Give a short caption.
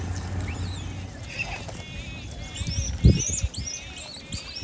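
Small birds chirping and twittering in quick, high, repeated calls.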